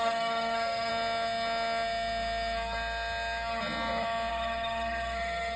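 Key-cutting machine's spindle motor running with a steady high whine as its milling cutter cuts a groove into a metal car key blade.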